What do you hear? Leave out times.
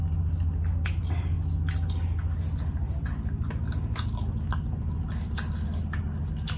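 A person biting and chewing steamed squid, with many short mouth clicks scattered throughout, over a steady low hum.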